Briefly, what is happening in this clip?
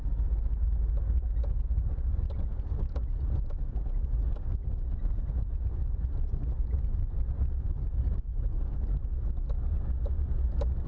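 Loud, steady low rumble of a vehicle driving along a rough dirt track, picked up by a camera on its hood, with scattered small knocks and clicks throughout.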